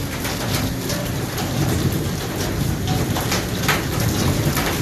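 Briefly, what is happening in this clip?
Heavy rain pouring down: a steady downpour hiss with many close single drops pattering sharply.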